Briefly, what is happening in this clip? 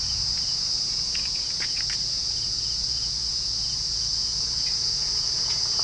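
Steady high-pitched chorus of insects, unbroken in rhythm or pitch.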